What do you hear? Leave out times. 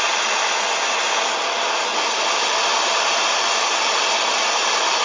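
Propane torch burning with a steady hiss while it heats a thin steel tube and patch for silver soldering.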